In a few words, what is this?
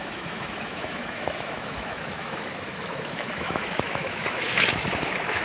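stream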